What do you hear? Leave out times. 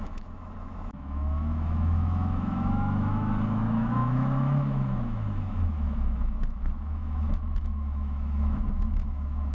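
Mini's engine running under way with road noise.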